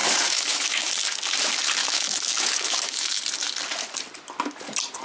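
Plastic candy wrappers crinkling as they are handled. The crinkling is dense for about four seconds, then thins to a few scattered crackles.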